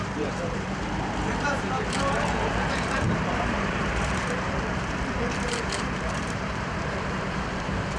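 Steady outdoor street noise with traffic and indistinct voices of people nearby, and a single brief thump about three seconds in.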